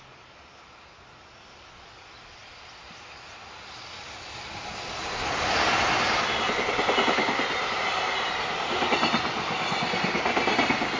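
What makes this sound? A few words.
freight train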